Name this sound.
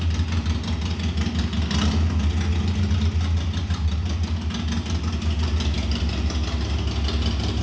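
motorcycle engine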